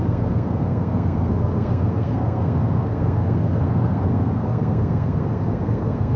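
Distant ro-ro cargo ship's engines under way: a steady low drone carrying across the water.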